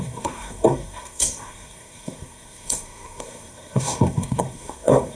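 Clear acrylic stamp block tapped on an ink pad and pressed down onto paper on a cutting mat: a series of sharp taps and knocks, with a quick flurry of small dabbing taps just after three and a half seconds in.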